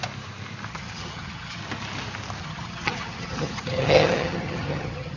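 A car engine idling steadily close by, with a brief louder swell about four seconds in.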